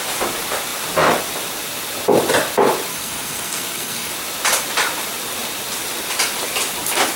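Scattered soft rustles and light taps of hands working a thin rubber strip and small parts at a wooden table, about a dozen brief handling noises with quiet between them.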